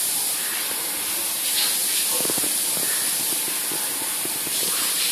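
Steady hiss of room tone, with a few faint soft knocks a little over two seconds in.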